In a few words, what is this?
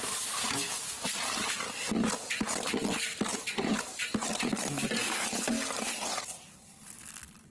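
stirring pot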